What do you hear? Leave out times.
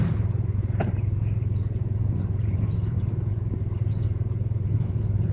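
Honda EX5 underbone motorcycle's small single-cylinder four-stroke engine running hard under load as it struggles for grip up a slippery mud hill.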